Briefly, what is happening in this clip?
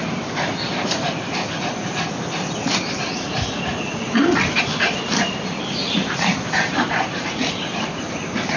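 Two Pomeranians play-fighting: soft panting and short dog noises throughout.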